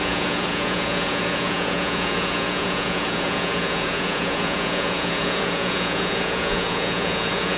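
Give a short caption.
Countertop blender running steadily at full speed as it blends a protein ice cream mix, a loud even whir.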